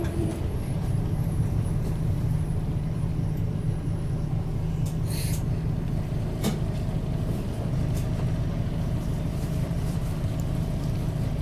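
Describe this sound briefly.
Isuzu Erga Mio city bus heard from inside the cabin: its diesel engine runs at a steady note while the bus travels at an even pace.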